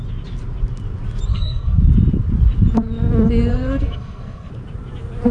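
Honeybees buzzing around an opened hive. About two and a half seconds in there is a sharp click, then a louder, wavering buzz for about a second as a bee passes close.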